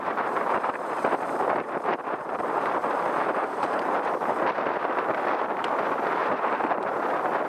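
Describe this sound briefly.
Wind buffeting the microphone on open water.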